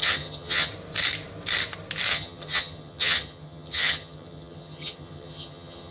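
Salt mill grinding salt, twisted in short crunching strokes about twice a second; the strokes stop about three and a half seconds in, with one last short twist near five seconds.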